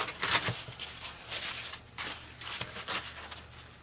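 Hands handling and pressing pieces of foam on a foam RC flying wing: a string of short, irregular rustles and scrapes.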